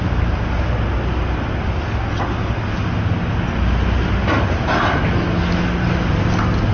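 Steady rumble of street traffic, with a few light clicks and knocks. A low steady hum joins about five and a half seconds in.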